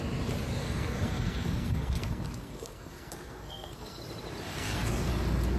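Footsteps on pavement with a low rumble of handling and wind noise on a handheld microphone, several scattered clicks, and the rumble dropping away in the middle before it returns near the end.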